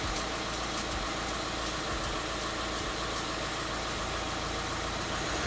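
The 2007 VW Touran's diesel engine running steadily, an even low hum.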